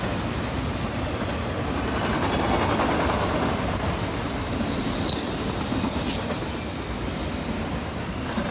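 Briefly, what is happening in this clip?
Freight train's autorack cars rolling past close by: a steady rumble of steel wheels on rail with scattered sharp clicks and a couple of brief high-pitched wheel squeals.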